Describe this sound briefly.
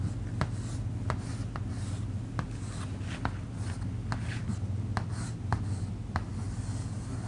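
Chalk on a chalkboard, faint: irregular short taps and scratchy strokes as lines, circles and boxes are drawn, over a steady low hum of the room.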